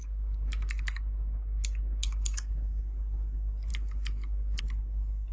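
Computer keyboard keys being typed in a few short runs of keystrokes as a password is entered, over a steady low hum.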